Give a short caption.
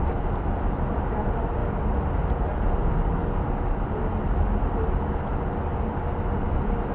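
Cabin noise inside a KAMAZ electric bus on the move: a steady low road rumble and hum.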